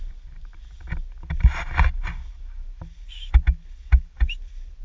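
Tall grass swishing against a moving action camera, with a steady low wind rumble on the microphone. There are two longer swishes, the second about one and a half seconds in, and a few sharp knocks near the end.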